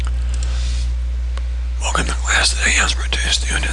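A steady low electrical hum on the recording. Faint computer mouse clicks come in the first half as the whiteboard software's tools are switched. A man's voice starts speaking about halfway through.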